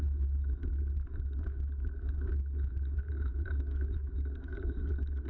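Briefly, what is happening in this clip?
Wind buffeting the microphone of a bike-mounted camera, over the rumble of mountain bike tyres rolling on a dirt track. It runs as a steady loud noise, with a few sharp rattling clicks as the bike goes over bumps.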